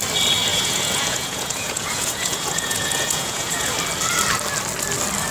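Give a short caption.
Leafy greens simmering in water in a large metal wok: a faint, even bubbling hiss with scattered soft pops and clicks.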